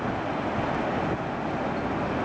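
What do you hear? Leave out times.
Stockholm metro trains running across a bridge, heard from afar as a steady rumbling rush of wheels on rails mixed with city traffic noise.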